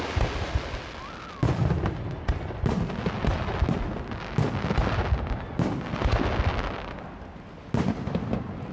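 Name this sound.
fireworks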